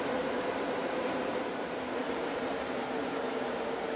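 Sun E10000 server's cooling fan trays running loud and steady with a whine, which drops slightly in pitch about two seconds in: the fans spooling down a little as the server links up with its System Service Processor.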